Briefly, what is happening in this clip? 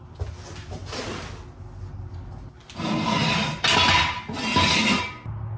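Metal clatter.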